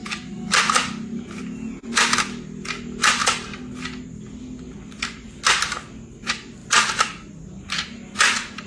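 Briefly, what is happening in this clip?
Handheld price-label gun being squeezed repeatedly to feed out price stickers.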